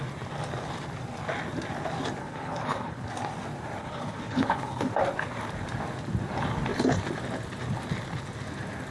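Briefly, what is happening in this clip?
Cube Analog hardtail mountain bike rolling along a dirt trail: a steady tyre hiss with a few scattered clunks and rattles as it goes over bumps.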